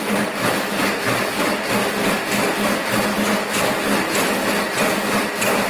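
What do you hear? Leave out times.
ANYmal quadruped robot walking: a steady hum from its joint motors under a quick, uneven run of foot taps and clicks.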